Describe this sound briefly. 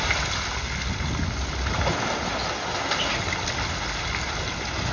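Dump truck's diesel engine running steadily while its raised bed tips out a load of broken rock.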